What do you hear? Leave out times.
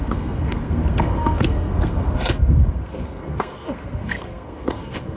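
Tennis rally on an outdoor hard court.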